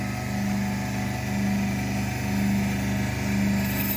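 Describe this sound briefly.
Meat band saw running steadily with a pulsing motor hum, cutting duck pieces into portions. Several short, louder cutting sounds occur as the blade goes through meat and bone.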